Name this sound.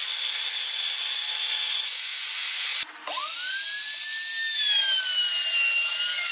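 power tool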